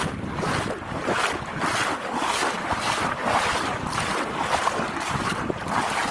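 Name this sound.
wading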